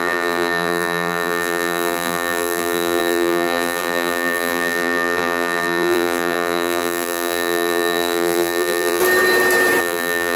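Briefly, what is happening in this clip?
Oreck XL Commercial upright vacuum running steadily with a high motor whine as it is pushed across heavily soiled carpet, with faint ticks of grit and crunchy debris being sucked up.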